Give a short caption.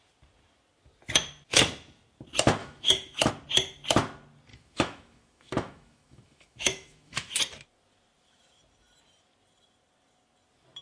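Parts of a Bosch GSH 5 E demolition hammer being handled and fitted by hand: scattered clicks, clinks and knocks of metal and plastic parts.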